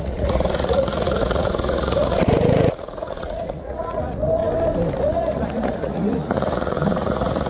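Distant voices calling and shouting across an open field, too far off to make out words, over a steady low rumble. A louder burst of noise fills the stretch from about a half to two and a half seconds in.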